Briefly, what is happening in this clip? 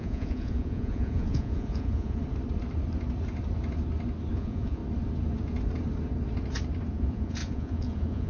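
Airbus A350-941 heard from inside the cabin during its landing rollout, a steady low rumble of the wheels on the runway and the Rolls-Royce Trent XWB engines.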